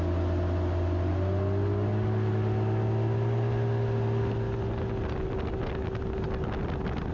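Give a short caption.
Nitro Z19 bass boat's outboard motor running at speed under heavy wind noise on the microphone.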